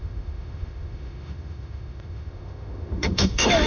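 About three seconds in, a short, loud burst of metal clanking, as steel hand tools are knocked together and set down.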